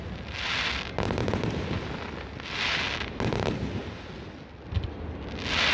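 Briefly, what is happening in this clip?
Aerial fireworks shells bursting in a steady sequence.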